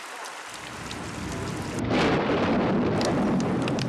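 Thunder rumbling over steady rain: the rumble builds about half a second in and swells loudest just past the middle, then slowly fades, with scattered sharp raindrop ticks.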